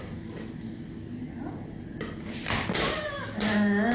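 A small rubber exercise ball being batted by hand and dropping to a wooden floor: a few sharp thuds about three seconds in, then a woman's short high-pitched cry near the end.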